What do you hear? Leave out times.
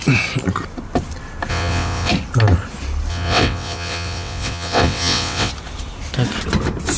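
Scattered sharp clicks and knocks of a BMW E38's plastic radiator mounting brackets and clips being pried loose with a tool and the radiator being shifted in its mounts, about seven in all.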